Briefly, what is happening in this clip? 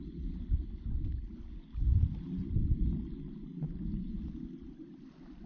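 Underwater ambience: a muffled, low rumble of moving water that swells and eases, with faint scattered clicks.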